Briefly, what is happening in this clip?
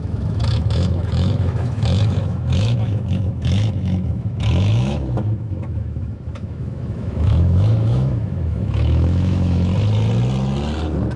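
Engine of a lowered old Japanese sedan running through an open, straight-piped exhaust and blipped repeatedly. The pitch rises and falls several times.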